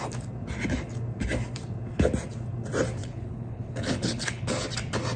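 Wet fingertips working sticky sourdough dough loose from the sides of a lightweight mixing bowl: faint scattered squelches and taps, with a few soft thumps, over a low steady hum.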